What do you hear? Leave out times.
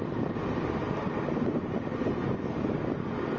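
Engines of a lifted Cadillac SRX and a lifted Chevy Avalanche running steadily as the two trucks creep forward at low speed.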